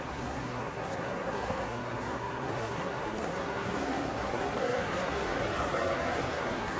Fullmoon Nachtspaziergang Part VIII
Fullmoon on Istanbul, meeting the garbagemen on their duty.
23 October 2010, ~23:00